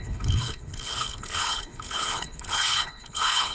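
Spinning reel's drag clicking and whirring as a hooked fish strips line. It goes in short surges, about two a second, each time the fish pulls against the drag.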